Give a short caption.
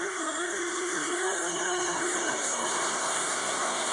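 Cub Cadet garden pulling tractor's engine running flat out while dragging a weight-transfer sled.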